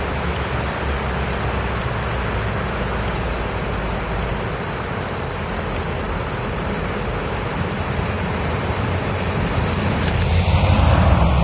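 Taiwan Railway diesel-electric locomotive R158 running as it hauls a container freight train into the station, a steady low engine hum with rail noise. It grows louder near the end as the locomotive draws close.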